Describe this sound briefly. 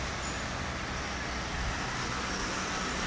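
Battery-powered plastic toy trains running on plastic track, a steady whirring rattle of their small motors and wheels.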